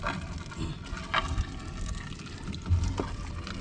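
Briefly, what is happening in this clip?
Wet nylon fishing net being hauled by hand into a small wooden outrigger canoe: the net rustles and gives scattered small clicks and knocks against the hull over a steady low rumble.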